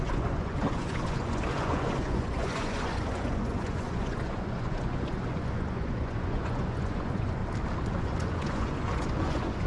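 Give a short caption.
Steady rushing of the river's current, mixed with wind buffeting the microphone.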